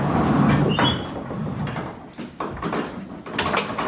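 Handling noises in a wooden horse stall: rustling at first, a sharp metallic clink with a brief ring about a second in, scattered small knocks, and a cluster of louder clicks and knocks near the end.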